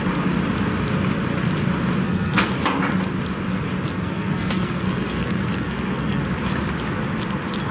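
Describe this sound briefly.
Puppies eating rice from a plastic plate: continuous small wet smacking and lapping clicks, over a steady low rumble in the background.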